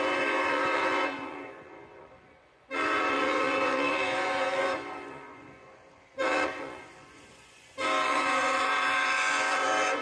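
Diesel locomotive air horn sounding the grade-crossing signal, long, long, short, long: two long blasts, a short toot, then a final long blast that fades out.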